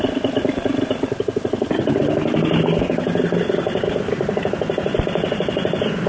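Paramotor engine idling with a rapid, even pulse.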